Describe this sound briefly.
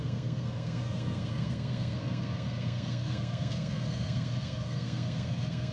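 Case IH Axial-Flow combine running at a steady engine hum while harvesting soybeans.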